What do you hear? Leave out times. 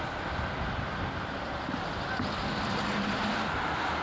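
Street traffic.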